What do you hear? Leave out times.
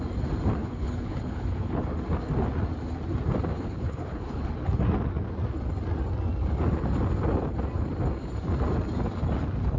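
New York City subway train running on the track: a loud, continuous rumble with irregular wheel clatter.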